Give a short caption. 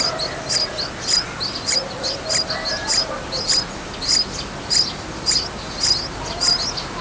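Yellow-vented bulbul nestlings begging at the nest.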